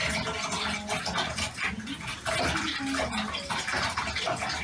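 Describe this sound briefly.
Bathtub filling with hot water.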